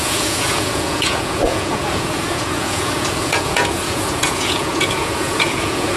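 Stir-frying in a large metal wok: a steady sizzle as greens and sliced meat are tossed. A metal spatula clinks and scrapes against the wok several times, the sharpest strike coming near the end.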